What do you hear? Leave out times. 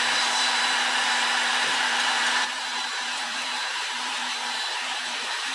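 Makita electric heat gun running steadily: a blower rush with a low motor hum and a thin high whistle, as it heats old paint so it can be scraped off.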